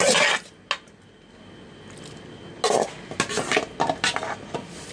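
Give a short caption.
Metal ladle clattering and scraping against a metal bowl and an aluminium cooking pot in three bouts, as chopped meat is scraped from the bowl into the broth.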